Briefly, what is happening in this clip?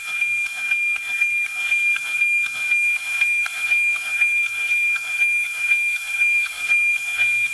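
NOAA 19 weather satellite's APT picture signal at 137.1 MHz, received on an RTL-SDR and played as demodulated audio.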